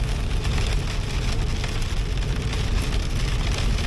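Rain hitting the windscreen and body of a moving car, over a steady low rumble of tyres on the wet road and the engine, heard from inside the cabin.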